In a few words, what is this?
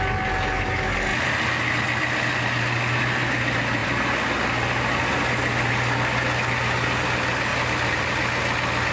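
diesel engine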